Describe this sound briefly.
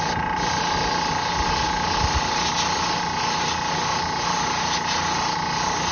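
Airbrush spraying paint.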